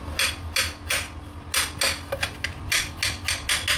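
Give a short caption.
A kitchen knife chopping potato on a ceramic plate.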